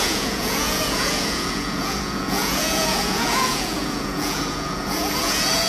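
Several 1/8-scale nitro RC buggy engines revving up and down at once, their whining pitches rising and falling and overlapping.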